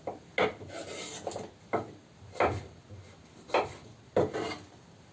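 Kitchen knife cutting food on a wooden cutting board: about six sharp knocks of the blade on the wood at uneven intervals, with some scraping in between, stopping about four and a half seconds in.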